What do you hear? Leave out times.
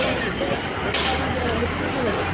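Busy street sound by a bus stand: men talking close by over traffic.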